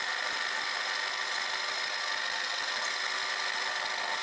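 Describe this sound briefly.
Milling machine spindle running with an end mill skimming the mill scale off two small mild steel blocks held together in the vise, taking a first cut to make a reference surface: a steady whine over cutting hiss.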